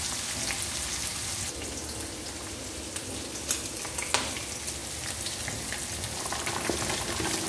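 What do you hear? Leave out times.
Ground pork with garlic and onion sizzling in a steel wok, stirred with a spatula that scrapes and knocks against the pan now and then.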